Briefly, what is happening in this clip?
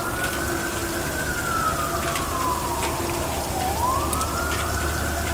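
A faint siren wailing.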